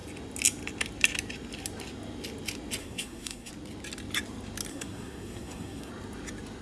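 Small metal clicks and taps as crimped ring terminals and washers are fitted onto screw posts on a plastic computer-mouse shell, a quick cluster about half a second in and scattered single ticks after. A faint low hum runs underneath.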